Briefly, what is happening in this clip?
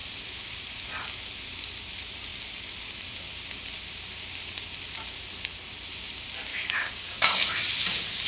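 Chicken and greens sizzling in a wok with a steady frying hiss and a few scattered clicks.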